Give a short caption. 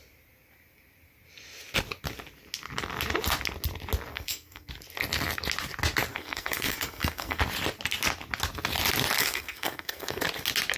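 Cardboard-and-plastic blister pack of a toy fingerboard being torn open and crinkled by hand.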